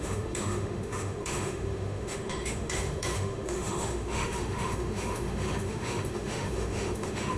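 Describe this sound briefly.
Spatula stirring and scraping thick khoa in a metal pan for peda, with irregular clinks and scrapes over a steady low hum.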